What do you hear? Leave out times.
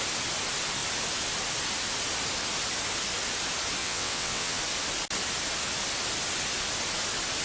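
Television static: a loud, steady hiss of analog TV snow, brightest in the treble.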